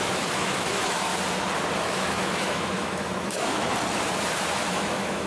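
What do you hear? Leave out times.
Echoing splashing and sloshing of water in an indoor pool as children jump in and swim, over a constant low hum, with children's voices now and then.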